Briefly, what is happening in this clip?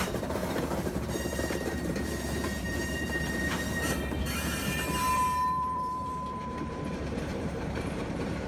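Slow freight train of covered hopper cars rolling past.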